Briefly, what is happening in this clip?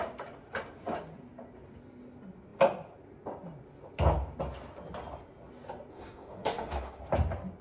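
Stanley folding trestles being unfolded and set up: a string of separate clunks and clicks from the plastic tops and metal legs being handled.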